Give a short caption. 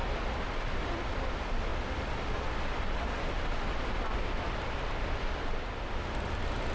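Steady rush of wind and breaking surf, with a heavy, fluttering rumble of wind on the microphone underneath.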